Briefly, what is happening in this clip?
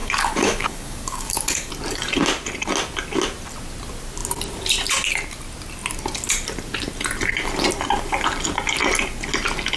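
Close-miked eating: bites and crunching chews of pink sweets and candy, with loud mouth sounds.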